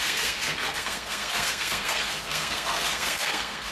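Scissors cutting through a sheet of wrapping paper, a quick run of rasping snips with paper rustling.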